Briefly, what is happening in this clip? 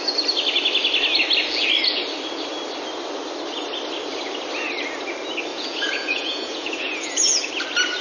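Small songbirds singing, with rapid trills and short high chirps overlapping, over a steady outdoor background hiss.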